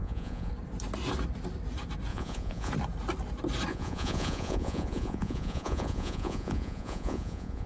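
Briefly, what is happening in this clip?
A flathead screwdriver scraping and prying at a plastic wire-harness holder to squeeze and loosen it, with scattered light clicks and rubbing of plastic.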